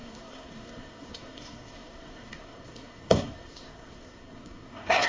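Ivy gourd pakoras deep-frying in hot oil, with faint scattered pops and crackles. A sharp knock about three seconds in, and a short louder crackle near the end.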